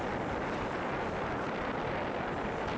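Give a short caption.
Steady rush of wind on the microphone over the engine and tyre noise of a vehicle moving along a road at speed.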